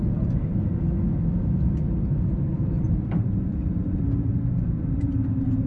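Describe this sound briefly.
Steady rumble of an Airbus A320's CFM56 turbofans at taxi idle, heard from inside the cabin.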